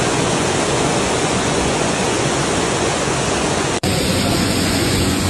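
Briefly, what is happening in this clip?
Floodwater and heavy rain: a dense, steady rushing of water, like a waterfall, that changes abruptly from clip to clip.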